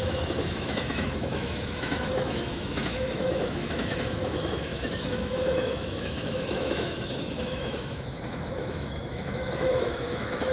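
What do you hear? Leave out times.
Double-stack intermodal freight cars rolling past at a steady pace: continuous wheel-on-rail rumble and clickety-clack over the rail joints, with a steady pitched tone over it.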